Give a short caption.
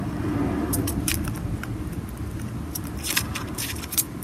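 Pied budgerigar's beak nibbling and snipping at a cardboard toilet-roll core and the paper strips on it, with its claws gripping the cardboard: faint, sharp clicks in short clusters, over a low hum.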